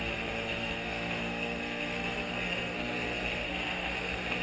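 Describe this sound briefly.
Small motorcycle engine running under way, with a steady hiss of wind and road noise.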